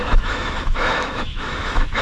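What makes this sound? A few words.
breathing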